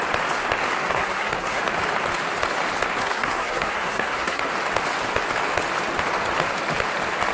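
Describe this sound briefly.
Audience applauding: many hands clapping in a dense, steady sound that holds throughout.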